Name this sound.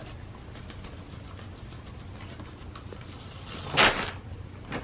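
paper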